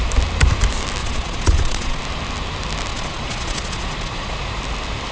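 Two sharp clicks about a second apart, over a steady low rumble and faint hiss of background noise.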